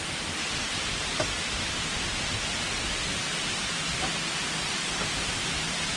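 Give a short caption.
Steady rush of a waterfall, an even hiss of falling water.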